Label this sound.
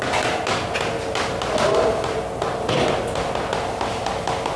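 chalk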